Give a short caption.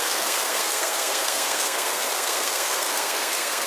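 A steady, even hiss like rain falling on a surface, with no distinct drops or tones standing out.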